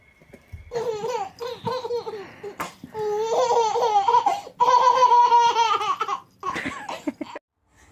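A baby laughing hard in repeated high-pitched bursts of giggles, which break off suddenly near the end.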